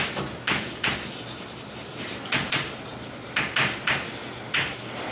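Chalk writing on a blackboard: about ten short, sharp taps of the chalk against the board, spaced irregularly, some in quick pairs.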